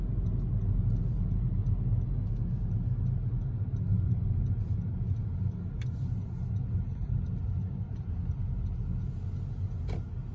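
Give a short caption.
Car road noise heard from inside the cabin while driving.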